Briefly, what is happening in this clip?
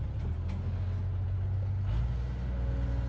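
Diesel engine of a heavy earthmoving machine working under load.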